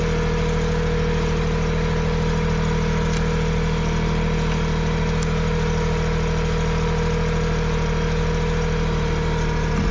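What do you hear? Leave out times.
Cub Cadet 1512 garden tractor's engine running steadily.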